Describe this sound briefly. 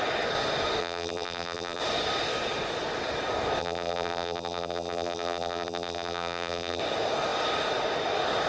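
F-35A Lightning II fighters' F135 turbofan engines running at taxi power.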